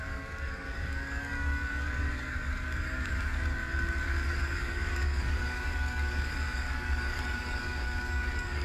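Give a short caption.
Arctic Cat ZR 500 snowmobile engine running while riding along a trail, its pitch climbing and falling as the throttle and speed change. A steady high whine and a heavy low rumble run under it.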